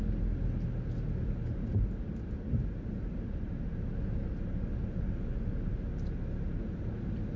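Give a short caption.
A car being driven, with a steady low engine and road rumble whose pitch shifts a little as it goes.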